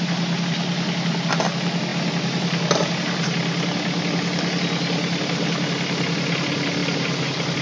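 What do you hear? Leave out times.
Kubota K008-3 micro excavator's small three-cylinder diesel engine running steadily as the machine tracks along.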